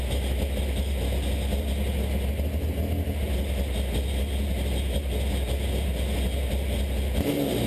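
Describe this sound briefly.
Chevrolet Caravan drag car's engine heard from inside the cockpit.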